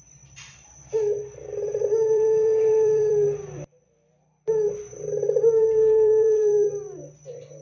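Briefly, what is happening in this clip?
Barbary dove (puter) cooing.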